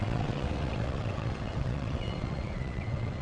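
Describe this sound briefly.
Yamaha FZ V3 motorcycle's single-cylinder engine running as the bike rolls slowly through dense traffic: a steady low rumble mixed with the noise of the surrounding vehicles.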